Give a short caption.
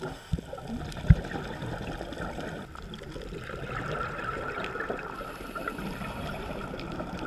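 Underwater sound of scuba breathing: a steady gurgle of regulator bubbles.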